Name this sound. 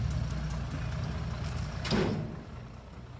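dump truck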